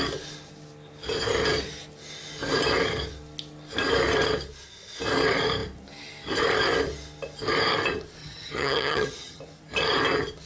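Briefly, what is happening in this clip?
Cast-iron adjustable kettlebell being screwed back together by hand, its handle half twisted onto the threaded bolt.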